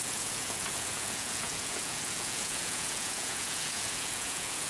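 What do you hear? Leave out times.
Heavy rain pouring steadily in a thunderstorm, a dense even hiss of rain hitting the ground and surfaces.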